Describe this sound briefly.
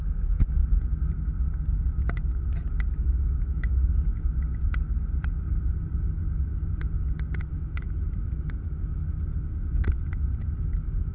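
Steady low engine and road rumble heard inside the cab of a moving car.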